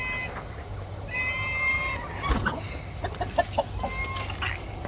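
Chickens clucking and calling: a few drawn-out calls and a quick run of short clucks.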